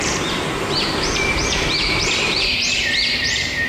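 A bird singing: a quick series of repeated high, arching chirps, about three a second, starting about a second in, over a steady background hiss.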